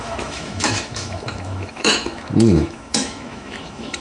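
Metal spoon clinking and scraping against a ceramic soup bowl, three sharp clicks about a second apart. A short hummed "mm" from the eater comes between the second and third clicks and is the loudest sound.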